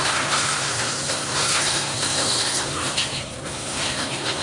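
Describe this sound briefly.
HO-scale Tyco slot car on a 440x2 chassis running laps on plastic track.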